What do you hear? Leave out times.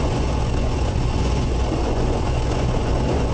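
Airbus EC175's twin Pratt & Whitney PT6C-67E turboshaft engines running steadily on the ground, heard from inside the cockpit: a constant low drone with a steady high turbine whine over it.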